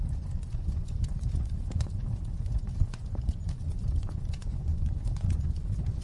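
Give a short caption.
Logs burning in a fireplace, crackling and popping in quick irregular snaps over a steady low rumble.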